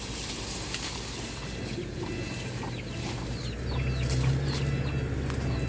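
Chicken-like clucks and short bird chirps over a steady low hum that gets louder about three and a half seconds in, with scattered clicks and rustles as cut sugarcane stalks are handled.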